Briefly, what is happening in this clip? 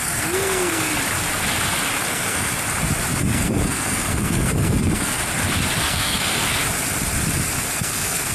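Small waterfall splashing steadily over stone ledges into a shallow pool.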